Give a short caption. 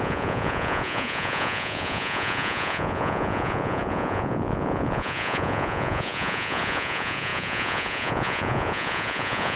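Wind rushing over an onboard camera on an E-flite Habu STS jet, with the thin whine of its 70mm electric ducted fan, as the model flies low and lands.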